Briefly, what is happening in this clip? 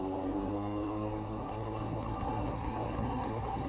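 Motocross bike engine running while the bike is ridden along a dirt track.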